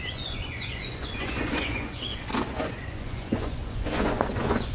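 Small birds chirping and twittering, then faint scuffing and rustling of someone shifting on hands and knees over dry, gravelly ground, a few short scrapes and a longer one near the end.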